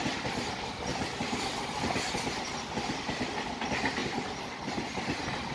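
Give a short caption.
A WDG-3A diesel locomotive hauling an express passenger train past at speed.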